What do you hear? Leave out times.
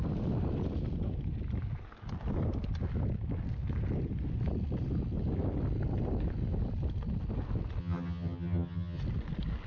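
Wind buffeting the microphone of an action camera on a mountain bike moving along a dirt trail, over the rumble of knobby tyres on dirt and short rattles and knocks from the bike over bumps.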